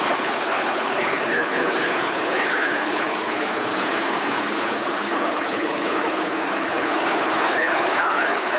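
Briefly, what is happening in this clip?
A pack of dirt-track sport modified race cars running at race speed, their engines rising and falling in pitch as they work through the turns, over a steady wash of engine noise from the field.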